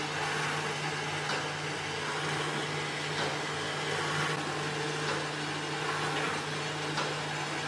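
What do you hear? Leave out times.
Automatic wire mesh welding machine running: a steady electrical hum under a dense mechanical clatter.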